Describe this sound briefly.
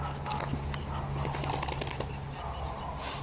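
Two dogs playing on a tiled floor.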